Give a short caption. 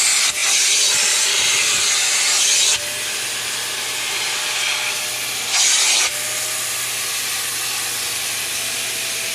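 Hart 6-gallon, 5.5 peak horsepower wet/dry shop vac running with its water-extractor nozzle, sucking shampoo water out of soaked carpet. It is a steady motor hum and whine under a rush of air.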